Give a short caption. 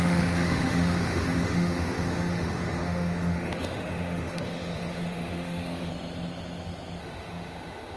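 Chiltern Railways diesel multiple unit pulling away under power: its engines give a steady low drone over wheel and rail noise, which fades steadily as the train draws off into the distance.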